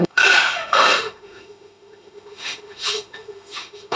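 Wooden spatula stirring and scraping in a pressure cooker of chicken gravy, two short bursts, then a few faint knocks. Near the end a steady bubbling hiss of the gravy boiling starts.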